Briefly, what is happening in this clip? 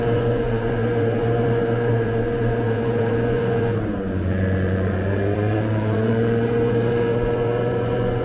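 Vespa scooter's single-cylinder engine running at a steady cruise.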